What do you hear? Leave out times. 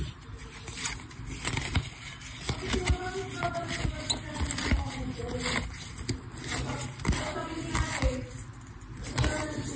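Paper baseball cards being slid off a stack one by one in the hands: quiet scattered flicks and ticks of card stock, with a few sharper clicks.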